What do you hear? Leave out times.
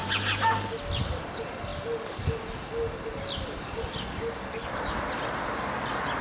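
Small birds chirping and tweeting in short quick calls over a quiet outdoor background.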